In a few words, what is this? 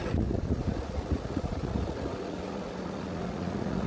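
engine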